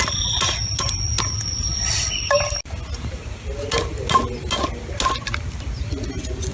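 A heavy knife striking a fish on a wicker basket: a run of sharp knocks about two or three a second, stopping about two and a half seconds in, then four more knocks a second later.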